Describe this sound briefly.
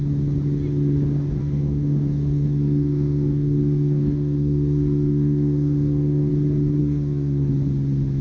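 Motorboat engine running steadily under load while towing a rider, a constant low drone over a rumble.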